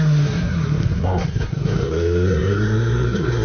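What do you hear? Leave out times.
A small dirt bike's engine running under way, its pitch climbing and dropping back several times as the throttle is opened and closed.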